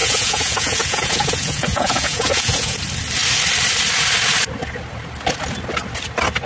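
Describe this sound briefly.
Scattered light knife clicks and taps on a wooden cutting board.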